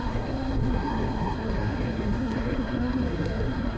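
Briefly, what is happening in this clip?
Berlin U-Bahn train crossing the Oberbaum Bridge's elevated deck: a steady rumble with a hum of several held tones from the train's running gear and motors.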